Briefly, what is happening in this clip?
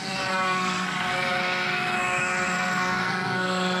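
Foam-board radio-controlled model jet flying past.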